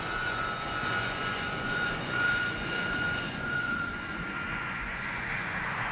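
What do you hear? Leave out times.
Harrier jump jet's Pegasus vectored-thrust turbofan whining steadily at a high pitch.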